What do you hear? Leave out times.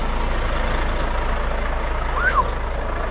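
Volvo truck's diesel engine idling steadily close by.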